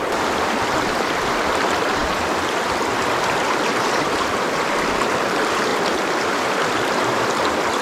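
Shallow creek water running over a rocky riffle: a steady, even rush of flowing water.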